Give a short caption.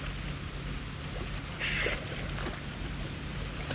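A boat engine running with a steady low drone, under wind and surf noise.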